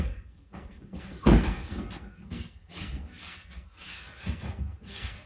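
Several knocks and thumps, the loudest about a second in, with rustling between, like a toilet cubicle door being shut and bumped.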